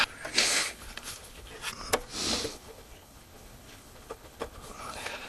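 Lumary camera bird feeder's plastic housing being handled: a few light clicks, about two and four and a half seconds in, among soft rustling and short hissy bursts.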